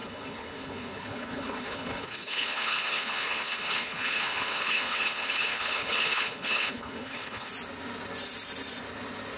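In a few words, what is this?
belt grinder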